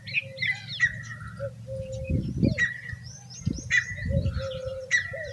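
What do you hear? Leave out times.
Several birds calling in open farmland.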